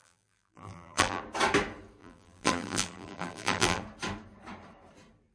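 Sauna stones clacking against each other and against the steel Harvia Compact electric heater as they are lifted from a bucket and set by hand among its heating elements: a quick string of sharp knocks starting about half a second in, dying away near the end.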